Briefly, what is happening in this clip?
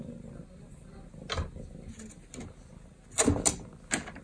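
Domestic cat purring in a faint low rumble.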